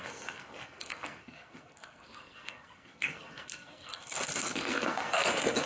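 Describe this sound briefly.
Crisp panipuri shells crunching and being chewed with wet mouth noises, in short bursts separated by quieter stretches.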